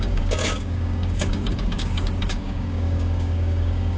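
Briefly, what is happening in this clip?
Volvo EWR150E wheeled excavator's diesel engine and hydraulics running steadily, the engine's pitch and load shifting a few times as the machine works.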